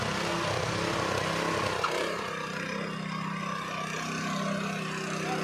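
Small single-cylinder Honda four-stroke petrol engine on a walk-behind power tiller running steadily under load as its tines churn sandy soil.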